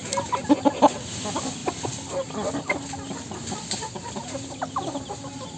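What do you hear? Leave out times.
Chickens clucking as they feed.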